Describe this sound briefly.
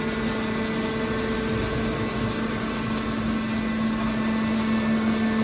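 Hydraulic scrap metal baler's power unit running: a steady machine hum from the electric motor and hydraulic pump, with a few held tones.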